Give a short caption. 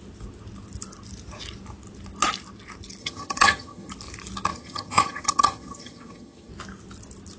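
German shepherd puppy chewing raw chicken on the bone: irregular wet chewing and crunching as the bones break.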